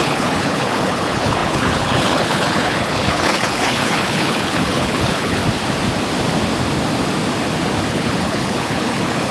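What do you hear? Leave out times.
Ocean surf breaking on a rocky shore and washing over rock shelves and pools: a steady rushing of water that swells and eases with the waves.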